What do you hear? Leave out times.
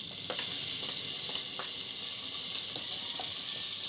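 Minced garlic sizzling in hot oil in a stainless steel pot.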